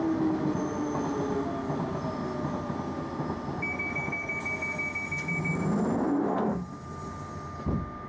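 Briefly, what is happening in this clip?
Jubilee Line 1996 Tube Stock train departing a station.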